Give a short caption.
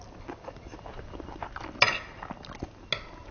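Close-up eating sounds: chewing and biting a mouthful of mutton biryani, with a metal spoon and fork clinking and scraping on a plate.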